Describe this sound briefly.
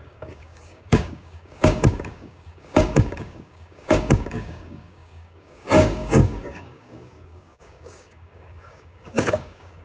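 Two axes splitting firewood rounds: about twenty sharp, uneven strikes of the blades into wood, some in quick pairs, with split pieces knocking together and dropping after several of them.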